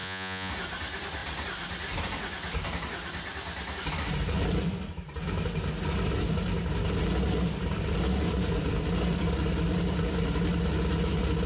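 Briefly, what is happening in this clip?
Freshly built twin-turbo 427 ci LS V8 on its first start-up.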